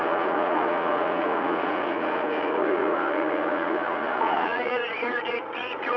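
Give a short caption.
CB radio receiving on channel 28: several distant stations' voices come through jumbled together in static and cannot be made out. A steady tone runs underneath them.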